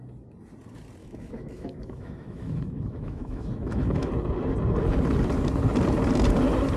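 Mountain bike rolling down a dirt jump trail: tyre noise and frame rattle with rushing air on the microphone, growing steadily louder as the bike picks up speed.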